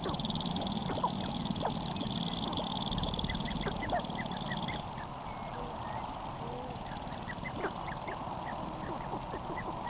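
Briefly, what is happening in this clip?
Sharp-tailed grouse displaying on a lek: many short calls from several birds overlap throughout.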